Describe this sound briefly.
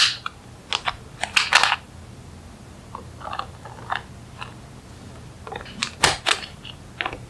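Small magnetic balls clicking as they snap together: scattered sharp clicks.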